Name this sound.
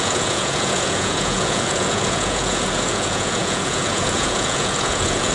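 rain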